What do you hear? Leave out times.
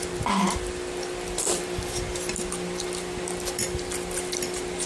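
Metal fork and spoon clicking and scraping against a plate while eating noodles and rice: a scatter of short sharp clinks.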